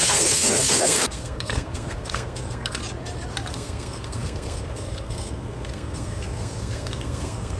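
Aerosol can of Duplicolor flat black spray paint hissing in one steady spray that cuts off sharply about one and a half seconds in, followed by a few faint clicks.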